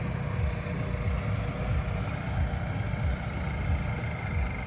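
Off-road truck engine running at low revs with a steady rumble, under load as it pulls a stuck SUV on a tow strap.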